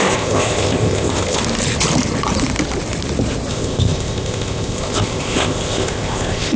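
Water lapping and trickling against a kayak hull, with scattered small knocks and clicks from the boat and its gear.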